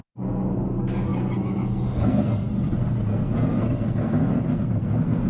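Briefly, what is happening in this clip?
1988 Chevrolet Monte Carlo Aerocoupe NASCAR stock car's V8 running steadily at low speed as the car rolls slowly away.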